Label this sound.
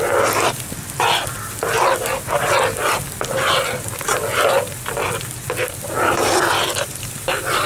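dog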